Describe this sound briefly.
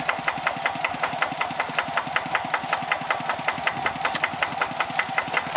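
A small engine running steadily at idle with a rapid, even knocking beat.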